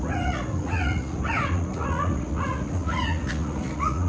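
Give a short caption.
Young Rottweiler puppies whimpering and squealing.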